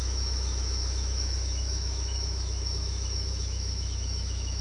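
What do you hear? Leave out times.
2004 Mahindra Scorpio's engine idling, heard from inside the cabin as a steady low rumble. Over it runs a faint, steady high-pitched whine, which the owner puts down to a loose AC belt.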